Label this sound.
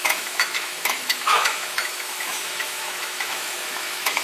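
brake adjuster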